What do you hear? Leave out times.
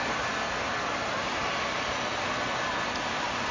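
Wave pool: a steady rush and slosh of moving water mixed with the din of many swimmers' voices.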